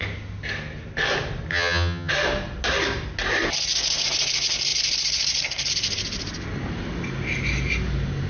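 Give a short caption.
Hand-work on small metal and wooden dagger-handle parts.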